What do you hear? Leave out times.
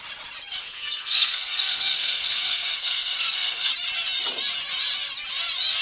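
A flock of zebra finches calling all together, a dense chatter of many short, overlapping nasal beeps.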